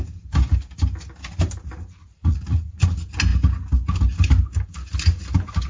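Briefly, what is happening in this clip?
Handling noise of a plastic inline water-filter cartridge being slid into zip ties on top of plastic filter housings: irregular knocks, clicks and rubbing, with a heavy low rumble.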